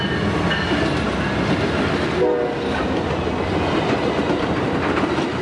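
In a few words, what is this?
passenger train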